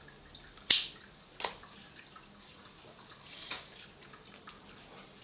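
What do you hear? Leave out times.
Puffing on a Butz Choquin tobacco pipe: a few sharp, wet clicks and lip smacks at the stem.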